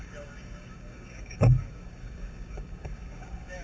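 A single short, sharp thump about one and a half seconds in, over a faint background with distant voices.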